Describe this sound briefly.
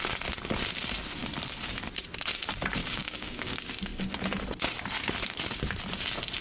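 Glitter-coated gym chalk cubes crushed and crumbled by hand: a dense, continuous crackling crunch of chalk breaking apart, with a few heavier crunches as whole cubes give way.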